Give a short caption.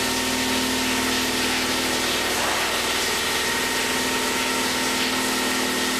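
KFG 320 CNC bevel gear milling machine running: a steady hiss with a low hum.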